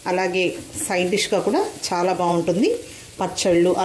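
A woman speaking over the low sizzle of shredded cabbage and moong dal frying in a pan, stirred with a spatula. Her voice is the loudest sound, and the sizzle is heard in the gaps between phrases.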